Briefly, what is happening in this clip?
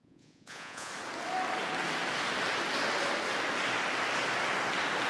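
Audience applauding: a short hush.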